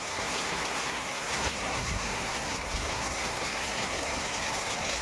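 Heavy rain falling in a steady downpour: an even hiss with many fine drop hits.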